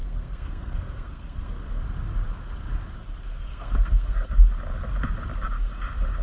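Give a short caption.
Wind buffeting an action camera's microphone, mixed with the hiss of sliding over snow as a button drag lift tows the rider uphill.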